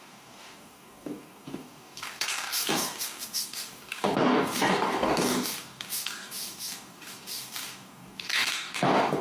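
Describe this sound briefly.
Paper or card being pressed onto and pulled off a wet spray-painted canvas: bursts of crinkling and rustling, with three sharp slaps that are the loudest sounds.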